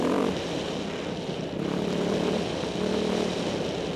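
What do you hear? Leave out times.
Dirt bike engine revving up and down on the move.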